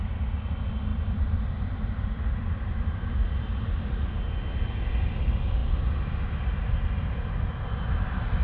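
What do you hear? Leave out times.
Airbus A330 airliner's jet engines heard as a steady low rumble during its departure.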